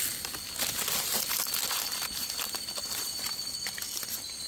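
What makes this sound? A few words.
leaf litter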